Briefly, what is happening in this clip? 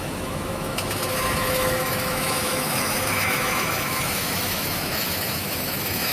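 Wire-fed MIG arc welding: the arc crackles and sizzles steadily as intermittent stitch welds join a steel trailer main beam's flanges to its web.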